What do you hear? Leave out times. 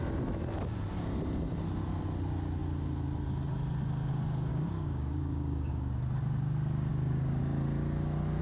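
Capello SP78 moped engine running low and steady.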